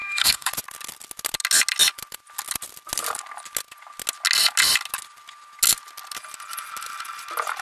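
Scattered small clicks and taps of metal bath hardware being handled and fitted: the toilet paper holder's mounting brackets and posts, and small screws. A sharper single click comes about five and a half seconds in.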